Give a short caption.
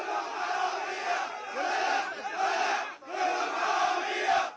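A large crowd of men shouting in protest.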